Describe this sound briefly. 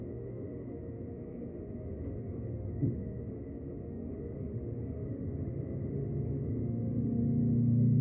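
Steady low rumble of a car's engine and road noise in slow, queued traffic.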